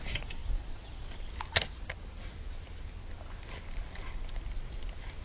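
A fishing rod and baitcasting reel being handled and cast: a few sharp clicks, the loudest about two seconds in, over a faint steady high whine.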